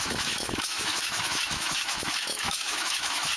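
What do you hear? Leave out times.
Early-1900s 1¼ hp Monitor hit-and-miss engine running while it drives a belt-driven ice cream freezer, with a steady fast mechanical clatter throughout.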